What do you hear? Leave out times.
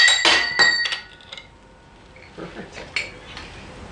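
Steel coil spring and strut parts of a Honda CR-V strut clinking and clanking as they are handled by hand.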